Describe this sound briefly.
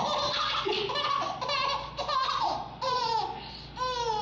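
Baby laughing hard in repeated bursts.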